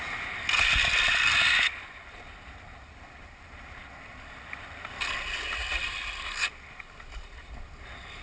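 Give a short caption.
Longboard's urethane wheels rolling on asphalt with a steady rumble and wind on the microphone.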